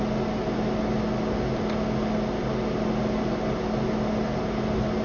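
Steady room hum and hiss with a few level droning tones, like a ventilation fan or electrical hum. Two faint mouse clicks come at the start and about one and a half seconds in.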